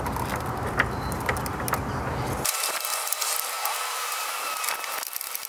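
Hand ratchet clicking in short, irregular runs, with small metal clinks of fittings being fastened at a car battery's mount.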